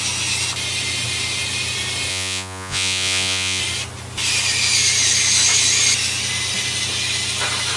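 HOTO cordless electric precision screwdriver whirring as it drives small screws back in. It stops briefly twice, about two and a half and three and a half seconds in, then runs on, a little louder for a moment after the second stop.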